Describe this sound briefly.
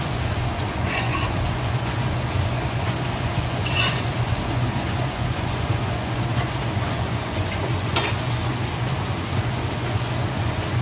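Filet mignon searing in fat in a stainless frying pan, with a steady sizzle.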